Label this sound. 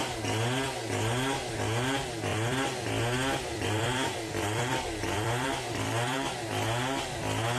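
engine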